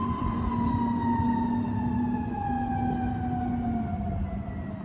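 Fire truck siren wailing, gliding slowly down in pitch and then starting to rise again near the end. A low steady air-horn tone sounds underneath and stops about two-thirds of the way in, over the rumble of the truck's engine.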